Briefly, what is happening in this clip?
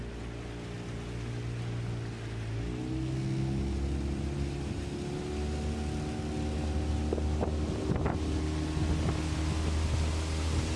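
Small outboard motor driving a boat underway.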